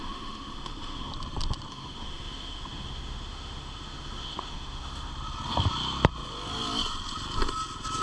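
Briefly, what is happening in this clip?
KTM 525 EXC single-cylinder four-stroke enduro motorcycle ridden slowly along a dirt trail, its engine running steadily under frequent clattering knocks from the bike over the rough ground.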